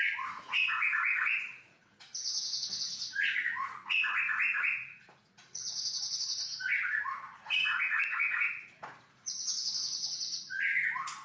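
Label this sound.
white-rumped shama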